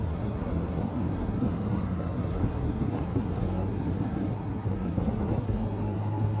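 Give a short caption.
Motorcycle engine running on the move, with wind and tyre noise from a wet road. The engine note rises slowly as the bike picks up speed.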